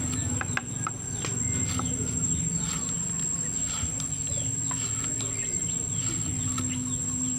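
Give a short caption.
A kitchen knife slicing red chili peppers on a wooden stump chopping block, with sharp taps scattered through.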